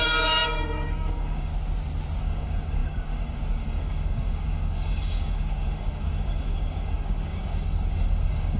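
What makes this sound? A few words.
train horn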